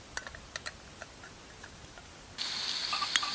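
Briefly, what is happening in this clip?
Small metal clinks and knocks as a camping pot and its lid are handled.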